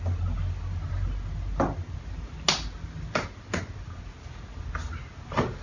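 About six irregular sharp clicks and light slaps of hands meeting and tapping during sign-language signing, the loudest about two and a half seconds in, over a steady low hum.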